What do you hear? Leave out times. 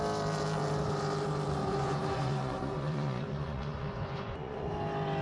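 Racing car engines at full throttle going around the circuit, several cars' engine notes overlapping in a loud, steady scream.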